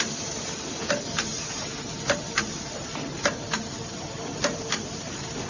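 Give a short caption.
TS-800B double-sided tape applicator machine running on a box folding line.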